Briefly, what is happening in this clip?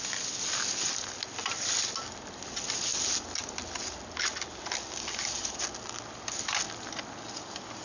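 Westernfield Model 175 12-gauge bolt-action shotgun being handled and loaded: an irregular run of short metallic clicks and rattles as shells go in and the bolt is worked.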